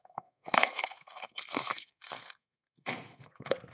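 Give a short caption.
Plastic wrappers of trading card packs crinkling and tearing as they are handled and opened, in irregular crunchy bursts with short pauses between them.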